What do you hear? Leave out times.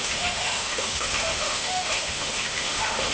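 Coconut-milk sauce simmering in a wok on a gas burner: a steady bubbling hiss with many small pops.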